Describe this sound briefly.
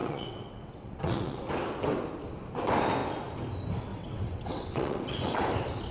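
Squash ball striking rackets and court walls in irregular sharp knocks, mixed with short squeaks of court shoes on the wooden floor.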